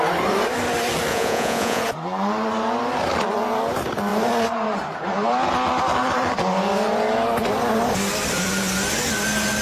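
Rally car engine revving hard, its pitch rising and falling with throttle and gear changes, with tyre squeal as the car drifts. The sound changes abruptly a few times where clips are spliced together.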